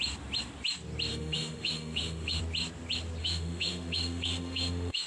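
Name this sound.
bird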